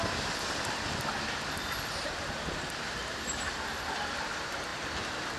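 A passenger train pulling away behind a GM GT22 diesel locomotive: a steady, rushing rumble of the engine and wheels on the rails, slowly fading as it recedes.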